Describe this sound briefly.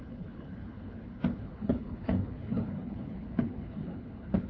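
A fireworks display: an uneven string of sharp bangs from shells bursting, over a steady low rumble.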